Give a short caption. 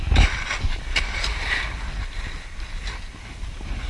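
Skis sliding and scraping over packed snow.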